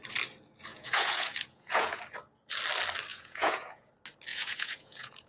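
Plastic snack packets crinkling as they are handled and pulled out of a cardboard box, in a string of short rustling bursts, with a moment of dead silence near the end.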